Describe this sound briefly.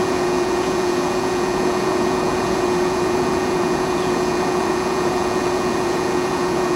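Steady hum: a constant low tone with a few fainter higher tones over an even hiss, unchanging throughout, with a few faint short high chirps here and there.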